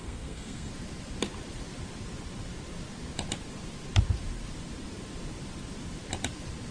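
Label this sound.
mouse and keyboard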